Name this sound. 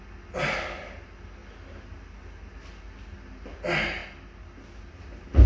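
breathing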